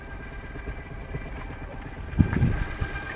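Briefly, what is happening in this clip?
Steady high whine of a sailboat's electric propulsion motor under way, over a low rush of wind and water. Louder low rushes come and go.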